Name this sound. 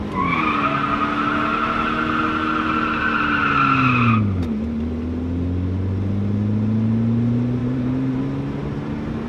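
car burnout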